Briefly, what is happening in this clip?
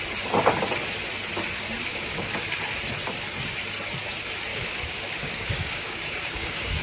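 Water jet spraying onto a soapy rug and wet decking, a steady hiss and splatter as the suds are rinsed off.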